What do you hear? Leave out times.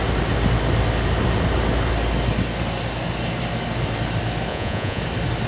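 The outdoor unit of a 5-ton ducted air conditioner running under refrigerant charge, its compressor and condenser fan making a steady hum and rush of air.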